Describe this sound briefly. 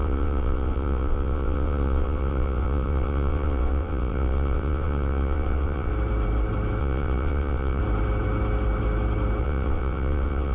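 A vehicle's engine running as it drives along a road, under a heavy low rumble of wind and road noise.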